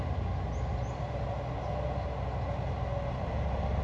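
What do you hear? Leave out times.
Caterpillar hydraulic excavator's diesel engine running steadily under load, with a whine that wavers up and down as the hydraulics work the arm and bucket. A few short sharp knocks come through at intervals.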